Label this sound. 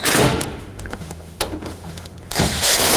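ratchet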